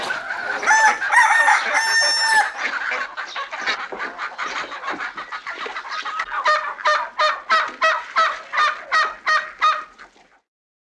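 A rooster crowing, followed by a chicken clucking in a steady run of short calls, about three a second, which stops abruptly.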